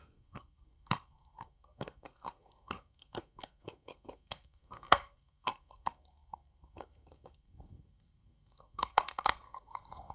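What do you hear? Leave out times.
Dry white chalk being bitten and chewed.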